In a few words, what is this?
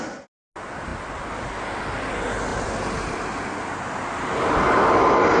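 jet airliner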